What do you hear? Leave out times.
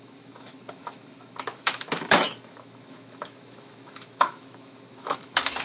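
Scattered clicks and light metal-and-plastic clatter of hand work on a backpack blower's recoil starter: a T-handle Torx tool and the bolts being handled and the recoil cover lifted off.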